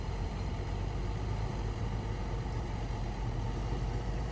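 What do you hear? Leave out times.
Heavy diesel construction machinery running.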